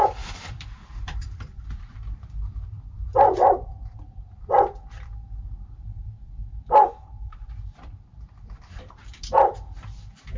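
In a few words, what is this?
dog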